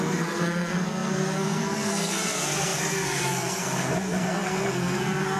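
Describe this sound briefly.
Tuned 130 cc Yamaha F1ZR two-stroke racing motorcycles running at full throttle, their engine pitch repeatedly climbing and dropping as they rev through the gears.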